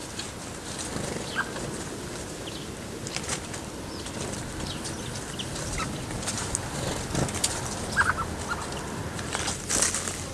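Wingbeats and small clicks of garden birds coming and going at a water basin, with a louder flutter about nine and a half seconds in as a Eurasian blackbird lands on the rim close by. A few short chirps, including a quick run of three about three-quarters through.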